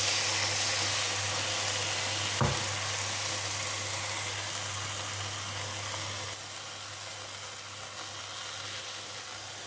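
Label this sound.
frying eggs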